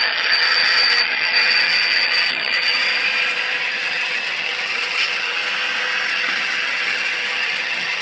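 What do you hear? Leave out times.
HO-scale model trains running on layout track: a steady whir of small motors and wheels rolling over the rails.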